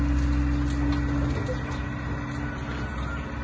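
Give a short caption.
Liebherr A312 wheeled excavator's diesel engine running steadily as the machine drives away, growing gradually fainter.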